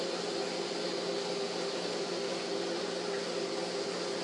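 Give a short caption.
Aquarium filter pump running with a steady hum and hiss.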